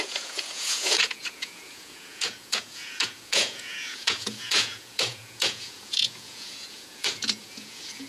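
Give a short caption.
Sharp metallic clicks from a torque wrench and socket on the lower control arm's subframe mounting bolts as they are tightened to torque, coming irregularly and often in quick pairs, with a few brief rustles in between.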